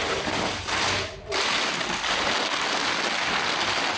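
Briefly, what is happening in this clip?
Thin plastic shopping bags rustling and crinkling as they are handled and opened.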